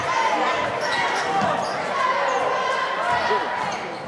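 A basketball being dribbled on a hardwood gym floor, with sneakers squeaking in short gliding squeals as players move on the court, over the voices of spectators.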